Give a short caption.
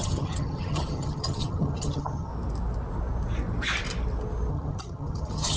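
Cat crunching dry treats: irregular sharp crackly clicks over a steady low rumble.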